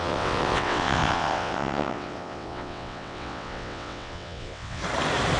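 Small waves breaking and washing up a pebble beach, swelling twice, with wind rumbling on the microphone.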